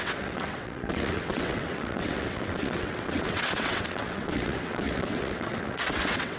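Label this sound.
fireworks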